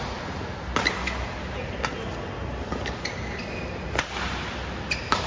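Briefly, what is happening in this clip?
Badminton rally.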